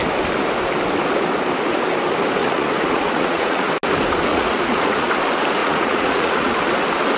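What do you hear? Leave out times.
Shallow, rocky mountain stream rushing steadily over stones.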